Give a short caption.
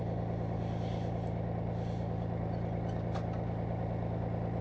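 Detroit Diesel 12V-71 two-stroke V12 diesel in a Kenworth W900A, idling steadily at an even pitch with no revving.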